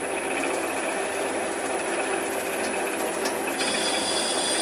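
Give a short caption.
Raglan 5-inch metalworking lathe running under power, a steady mechanical noise from its drive and gear train.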